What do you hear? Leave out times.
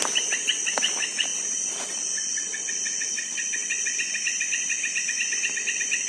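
Night chorus of crickets and other insects: a steady high-pitched ringing, with a lower trill of rapid pulses coming in three long runs that start and stop.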